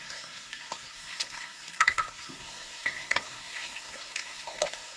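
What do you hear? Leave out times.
Steady sizzling hiss of food frying, dotted with sharp clinks and scrapes of a steel ladle against steel pots and a bowl.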